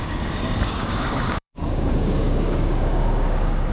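Steady street ambience with road traffic noise, broken by a brief dropout to silence about halfway through where the recording cuts, then a slightly louder low rumble.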